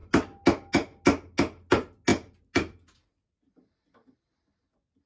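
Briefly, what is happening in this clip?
A bench chisel struck with a mallet, chopping out a hollow in a wooden block.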